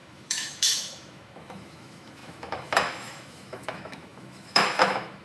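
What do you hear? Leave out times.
A hand mixing flour in a glass mixing bowl.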